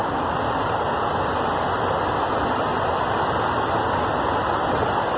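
Crickets chirring in a steady, unbroken chorus over a low hiss.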